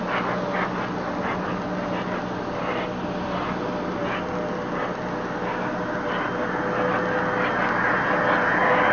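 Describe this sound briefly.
Jet aircraft passing overhead.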